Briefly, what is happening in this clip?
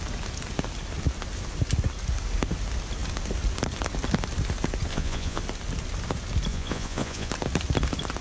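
Steady rain falling on leaves and wet stone steps, a dense patter with many separate drop hits.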